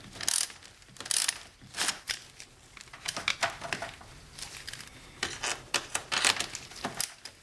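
Ratchet wrench clicking in short, irregular bursts as the clamp bolt on the car battery's negative terminal is loosened.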